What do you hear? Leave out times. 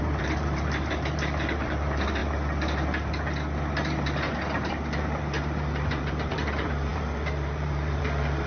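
Komatsu PC75UU-2E mini excavator's diesel engine running steadily, with scattered clicks and rattles from the machine's tracks and arm as it works and moves.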